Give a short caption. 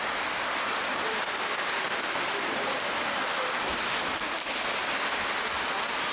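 Heavy rain pouring onto flooded pavement and puddles, a steady hiss.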